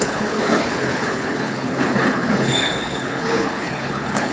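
Steady background din of a busy street, with a brief high-pitched squeal about halfway through.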